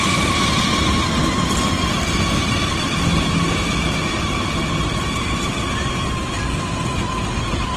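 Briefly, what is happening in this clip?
Electric ride-on toy car's motors whining steadily while its plastic wheels rumble over paving stones, fading slowly as the car pulls away.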